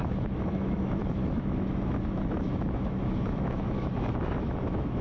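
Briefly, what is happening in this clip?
Heavy-duty tow truck's engine running steadily under way while towing a tractor.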